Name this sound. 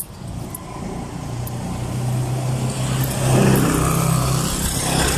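vehicle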